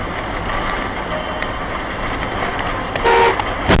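Steady traffic and road noise, with a short vehicle horn toot about three seconds in, then a sudden loud noise just before the end.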